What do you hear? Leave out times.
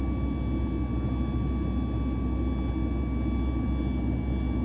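Boeing 737 MAX 8's CFM LEAP-1B turbofan engines in climb, heard inside the cabin: a loud, steady rumble and rush with a whine on top.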